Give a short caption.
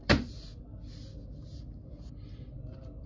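Scattered small clicks and taps from hands working on a Dell Precision 7760 laptop, at irregular intervals.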